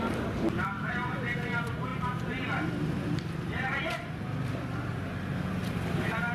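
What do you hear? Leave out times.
Men's voices talking indistinctly, in short stretches, over a steady low rumble of vehicle engines running.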